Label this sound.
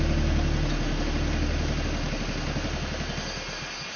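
ambience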